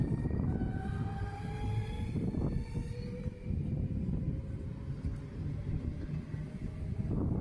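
NS double-deck electric train moving close by, its wheels rumbling on the rails while its traction motors whine in several tones that rise slowly as it gathers speed.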